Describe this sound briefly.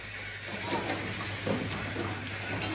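Automatic plug-insert assembly machine running: a dense stream of clicks and clacks from its pneumatic stations, with hissing compressed air.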